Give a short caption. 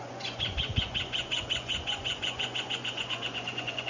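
Rufous hornero singing.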